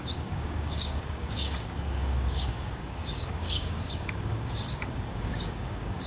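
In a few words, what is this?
bird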